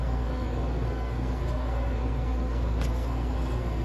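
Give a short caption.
Steady low machine hum of kitchen equipment.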